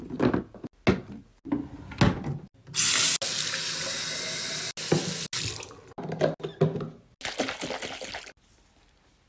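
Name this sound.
running water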